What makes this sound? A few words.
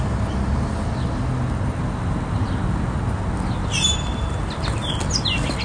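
bird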